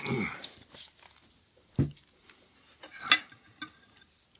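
A short vocal sound after a drink from a glass bottle, then a dull knock about two seconds in, and two sharp clinks of a metal fork against the plate near the end.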